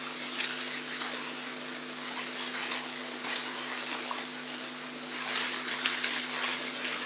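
Steady background hiss with a low, even hum underneath and a few faint scattered clicks.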